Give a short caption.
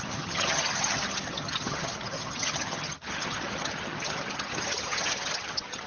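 Water washing against a rocky shore.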